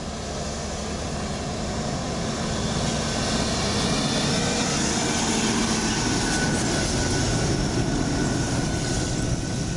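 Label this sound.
truck engine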